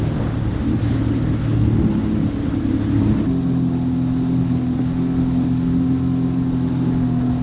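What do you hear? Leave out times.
Sea-Doo jet ski engine running steadily at cruising speed, with water and spray rushing past the hull and wind.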